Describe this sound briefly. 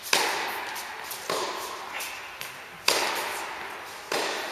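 Tennis rally.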